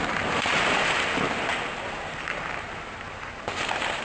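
Gunshots ringing out in the night. One loud sharp crack with a trailing echo comes about half a second in, followed by a few fainter single cracks later on.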